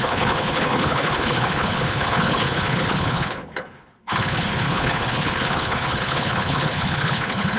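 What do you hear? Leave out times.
Large Ingersoll Rand air impact wrench hammering on the head of a Caterpillar D9G lift-ram hydraulic cylinder to unscrew it. It runs in two bursts.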